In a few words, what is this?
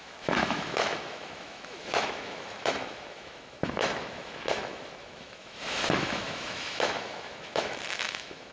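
fireworks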